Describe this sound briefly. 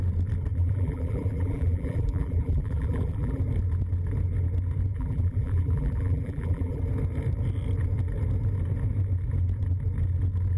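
Steady low rumble of wind buffeting and road vibration picked up by a seat-post-mounted GoPro in its housing on a bicycle riding through city traffic.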